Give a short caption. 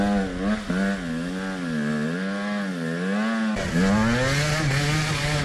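Two-stroke enduro dirt bike engine revving up and down over and over as it climbs a steep, loose dirt hillside, the rear wheel spinning and throwing dust.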